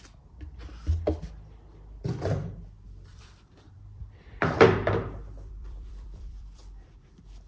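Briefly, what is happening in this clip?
Rustling of linen dust bags and dull thuds and knocks as bagged leather shoes are lifted out of a cardboard shoebox and set down. The handling comes in irregular bursts.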